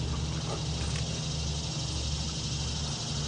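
Steady outdoor drone: a continuous high hiss like a chorus of insects over a low, even hum, with no clear separate events.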